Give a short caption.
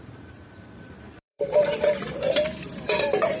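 Steel utensils clanking and ringing against each other as they are washed by hand under a running tap, with the water splashing.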